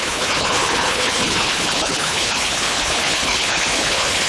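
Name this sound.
waterfall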